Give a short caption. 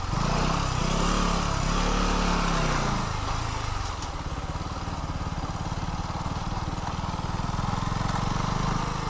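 KTM Duke 200's single-cylinder engine running at low riding speed, the revs rising and falling several times as the throttle is worked.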